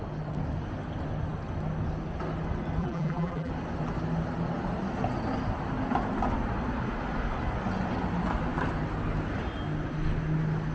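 City street traffic: a steady low rumble of passing cars and trucks, with a low engine hum that drops out for a few seconds midway and then returns.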